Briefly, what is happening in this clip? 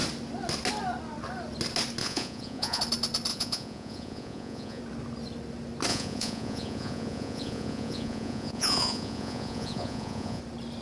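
Paintball markers firing: scattered single shots and short volleys of sharp pops.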